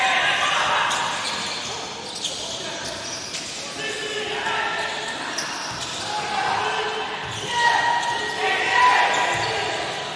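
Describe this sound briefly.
Indoor futsal play heard across an echoing sports hall: the ball being kicked and bouncing on the court, with players' and spectators' voices in the background.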